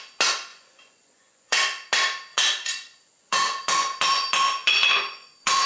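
Hand hammer striking a red-hot bar on a steel anvil, knocking the sharp corners off. Each blow rings briefly. There are two blows, a pause of about a second, then quick runs of blows at about four or five a second.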